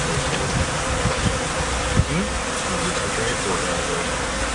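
A honeybee swarm buzzing: a steady drone with single bees flying close past, their pitch wavering up and down. A few low thumps of handling, the loudest about two seconds in.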